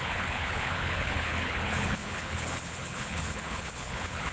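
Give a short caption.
A steady hiss.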